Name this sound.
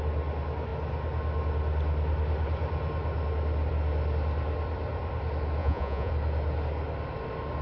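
diesel locomotive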